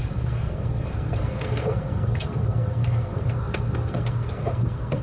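Steady low hum of room noise with a scattering of small, sharp clicks and taps, about eight of them, most in the second half.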